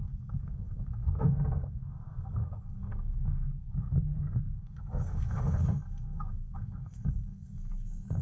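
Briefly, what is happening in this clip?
Steady low wind rumble on a head-mounted action camera's microphone, broken by frequent knocks and splashes of water and gear against a fishing kayak as a fish is brought alongside with lip grips.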